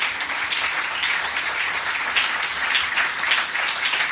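Audience applauding: many hands clapping together in a steady, even patter that holds its level throughout.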